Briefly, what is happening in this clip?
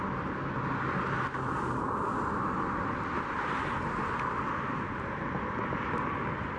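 Road traffic passing steadily.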